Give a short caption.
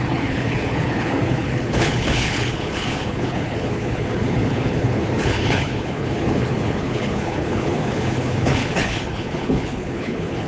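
Suburban train running on the track, heard from inside its vestibule: a steady rumble and hum.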